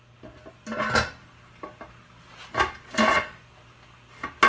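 Heavy metal lid being set onto a pressure canner: a few metallic clanks and knocks, each with a brief ring, as the lid is lowered and seated on the pot.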